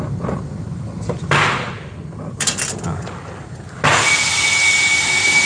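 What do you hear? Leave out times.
Brazing torch flame burning at a copper refrigerant joint.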